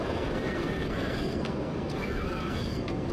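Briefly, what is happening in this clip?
Steady wind buffeting the microphone over the wash of surf breaking on the rock ledge below.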